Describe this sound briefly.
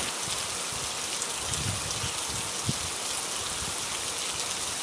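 Steady rain falling on leaves and ground, with scattered sharper drip ticks and a few brief low rumbles.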